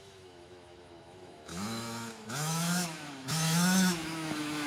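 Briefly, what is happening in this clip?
Small dirt bike's engine revving up and down as it rides, pitch climbing and dropping repeatedly.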